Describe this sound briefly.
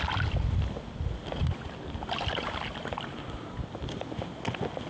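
Small waves lapping faintly against the stones and sticks at the water's edge.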